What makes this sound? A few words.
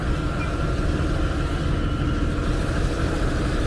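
train horn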